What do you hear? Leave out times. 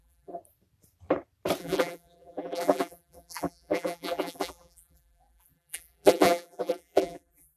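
Plastic circular ball-track cat toy rattling and rumbling in several short bursts as cats bat at it and the ball rolls around inside its track.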